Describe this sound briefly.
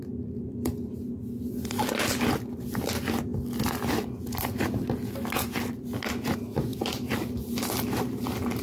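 Yellow slime being poked and squeezed by fingers, trapped air bubbles popping and crackling in quick runs of sharp little pops.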